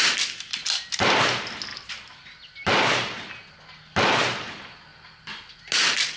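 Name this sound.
rifle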